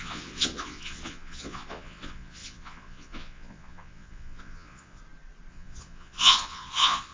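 Crisp crunching and chewing on deep-fried chanterelle mushroom chicharon, a rapid uneven run of crunches with a louder burst about six seconds in.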